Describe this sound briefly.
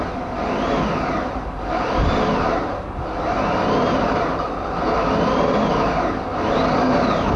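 Tools being handled on a wooden workbench.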